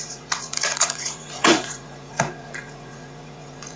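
Tarot cards being handled and drawn from the deck against a tabletop: a handful of soft clicks and slaps in the first two and a half seconds, the loudest near the middle, over a faint steady hum.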